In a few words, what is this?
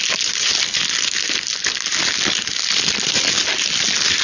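plastic wrap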